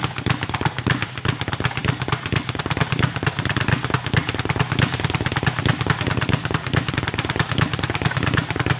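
Speed bag being hit in a fast fist-rolling rhythm: a continuous rattle of sharp punches and rebounds, several hits a second.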